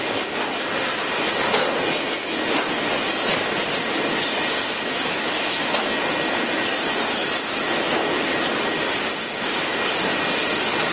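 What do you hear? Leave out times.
Union Pacific merchandise freight train's cars rolling past a grade crossing, a steady, continuous rumble and rattle of steel wheels on rail with a strong high hiss.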